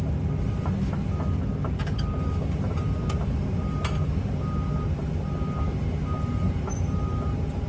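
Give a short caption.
Excavator's diesel engine running steadily under load while its travel alarm beeps in an even repeating pattern as the machine tracks.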